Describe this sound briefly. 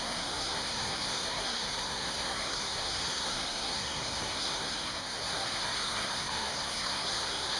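Warren Falls, a waterfall swollen by heavy rain, pouring down a basalt cliff into a rocky pool: a steady, continuous rush of falling water.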